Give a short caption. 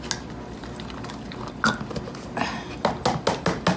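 A small box of bouillon powder being tapped over a plastic blender jar to shake the powder out.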